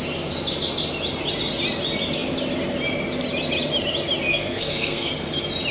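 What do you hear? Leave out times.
Several small birds singing and calling at once, a faint, continuous chorus of quick chirps and trills.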